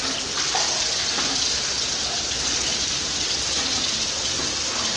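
Steady rushing hiss of water, like water pouring or spraying into a hatchery tank.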